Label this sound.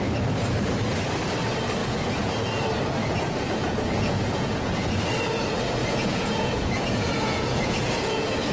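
freight train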